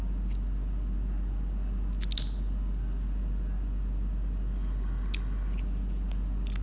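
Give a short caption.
Vintage Ronson pocket lighter being handled after lighting: a handful of short, sharp metallic clicks.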